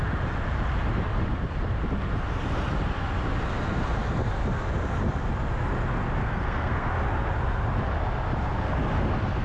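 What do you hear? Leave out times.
Steady road and wind rumble from a moving vehicle driving in traffic, with other cars and motorbikes passing.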